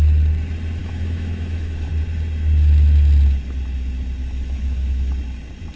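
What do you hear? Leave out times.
Four-wheel drive's engine running at low speed on a rough dirt track, heard from the bonnet as a deep rumble.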